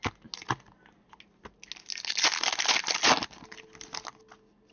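A foil trading-card pack wrapper being torn open and crinkled: a dense crackling rush lasting about a second and a half near the middle, after a few light clicks of cards and packs being handled.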